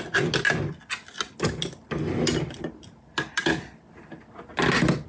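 Toy fruit pieces clattering and knocking against a clear plastic toy blender jar as they are dropped in and handled: irregular clicks and taps, with a louder knock about four and a half seconds in.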